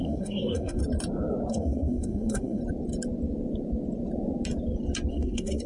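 Baitcasting fishing reel being wound in, giving a string of light irregular ticks and clicks over a steady low rumble.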